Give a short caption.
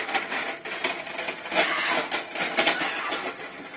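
Metal U-boat stocking cart rolling down sloping asphalt, its small casters and steel frame rattling.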